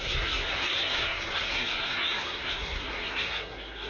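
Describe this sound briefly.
Kingtech K45 model jet turbine in a Freewing A-10 RC jet flying overhead.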